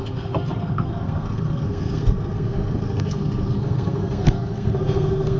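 An engine running steadily at idle with a low hum. A few sharp knocks and clatter come through it, about half a second, two and four seconds in.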